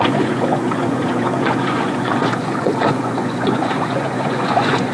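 A small motor on a fishing boat humming steadily, with a few light ticks and knocks scattered through it.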